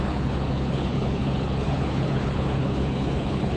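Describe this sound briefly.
John Deere 6430 tractor's six-cylinder diesel engine running at a steady speed while it tows a beach-cleaning machine, mixed with the mechanical noise of the cleaner's sieve conveyor working through the sand.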